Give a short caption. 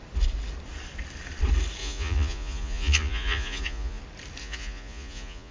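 Footsteps on frosty ground and dry leaf litter.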